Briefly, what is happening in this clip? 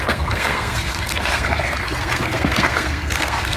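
Water splashing and sloshing from a swimmer's freestyle strokes, with a sharper splash now and then as a hand enters the water, over steady low background noise.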